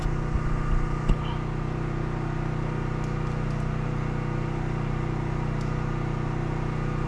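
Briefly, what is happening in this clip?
Propane-fed portable generator being started.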